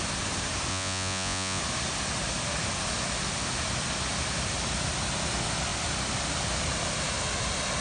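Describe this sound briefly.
Steady rushing outdoor noise with no distinct events.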